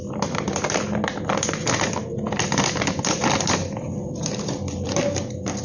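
Plastic packet of seasoned flour mix crinkling and crackling as the flour is shaken and poured out into an aluminium pot, a quick run of small crackles that stops a little before the end.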